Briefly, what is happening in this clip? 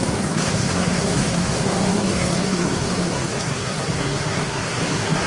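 A steady low mechanical hum over an even background noise, like an engine running at a distance.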